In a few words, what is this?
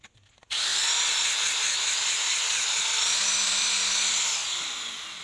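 power tool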